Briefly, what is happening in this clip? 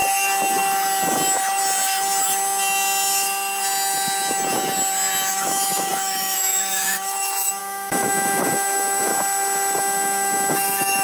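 Table saw running with a steady whine, its blade ripping bevels along pine and hardwood strips. The cutting passes come again and again as bursts of sawing noise over the motor's hum.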